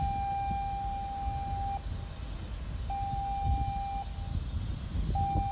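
A steady, high, single-pitched horn sounding in blasts: a long one that ends about one and a half seconds in, then two shorter blasts of about a second each, over a constant low rumble.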